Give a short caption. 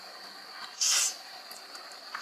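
A person slurping spicy cheese instant noodles (Samyang cheese fire noodles) off a fork.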